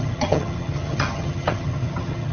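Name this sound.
spatula stirring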